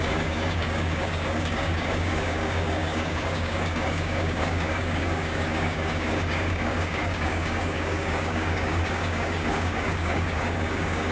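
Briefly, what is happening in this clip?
Tractor-driven groundnut shelling machine (decorticator) running steadily while pods are fed into it, the tractor's engine driving it: a constant deep hum under a steady noisy whir.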